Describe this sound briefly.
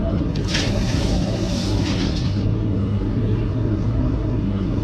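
JCB 3DX backhoe loader's diesel engine running under load while the backhoe digs gravel.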